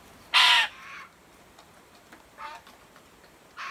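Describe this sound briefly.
White-winged choughs giving short calls.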